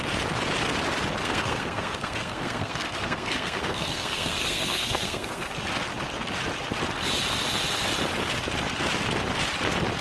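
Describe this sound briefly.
Wind and road noise on a bike-mounted camera at racing speed, with a road bike's rear freewheel ticking in stretches as the rider coasts.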